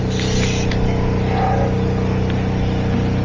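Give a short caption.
Polyethylene well downpipe being fed by hand down a well casing.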